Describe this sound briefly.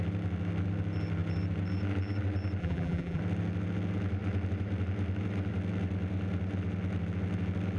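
Quadcopter motors and propellers buzzing steadily, picked up close by a GoPro mounted on the airframe. The pitch dips and rises slightly a few times with throttle changes.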